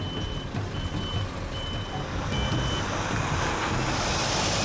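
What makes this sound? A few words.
truck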